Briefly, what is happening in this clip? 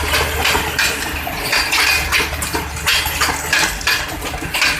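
Train wheels clattering over rail joints and crossings as the passenger coaches of an arriving train roll past: an irregular, unbroken run of sharp metallic knocks and clanks.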